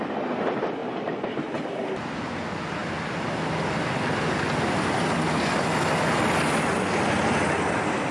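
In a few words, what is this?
train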